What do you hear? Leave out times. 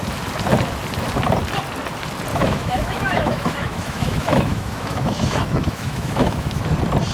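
Wind rumbling on the microphone beside a racing rowing eight.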